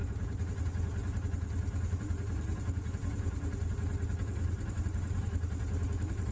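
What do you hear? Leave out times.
Off-road vehicle engine idling steadily: a loud, even low drone with no revving.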